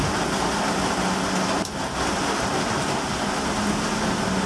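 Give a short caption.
Heavy rain pelting a moving car, heard from inside the cabin as a dense, steady hiss. A low hum from the car's engine comes and goes underneath.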